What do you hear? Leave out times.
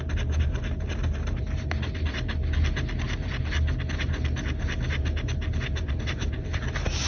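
Metal bottle-opener scratcher scraping the latex coating off a paper scratch-off lottery ticket in rapid, continuous strokes.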